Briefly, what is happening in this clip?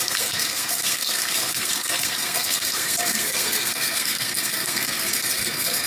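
Kitchen tap running into a stainless steel sink, the stream splashing over a hand being rinsed.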